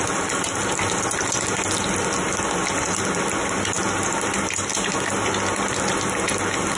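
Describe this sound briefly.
Egg pakoras frying in hot oil in a pan: a steady sizzle with frequent crackling pops.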